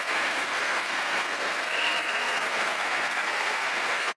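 A large stadium crowd applauding, a dense, steady clatter of clapping. Near the end the sound drops out abruptly for a split second.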